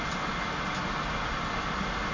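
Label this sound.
gas stove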